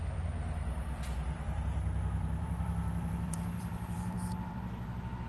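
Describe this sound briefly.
Diesel locomotive engine running with a steady, low, throbbing rumble.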